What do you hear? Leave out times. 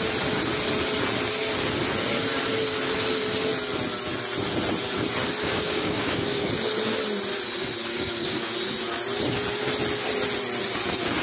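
Electric rotary sander running steadily, its spinning sanding disc grinding against fibreglass, with a continuous motor whine whose pitch drifts slightly as the load changes.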